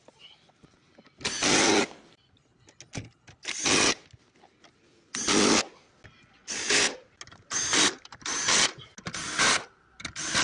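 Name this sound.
cordless driver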